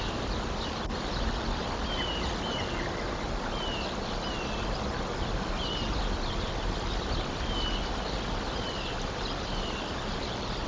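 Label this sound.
bird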